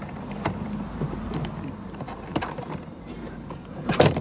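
Hard plastic DUHAN motorcycle top box being handled at its latch and handle: a few light clicks, then a louder clack near the end, over a steady low background hum.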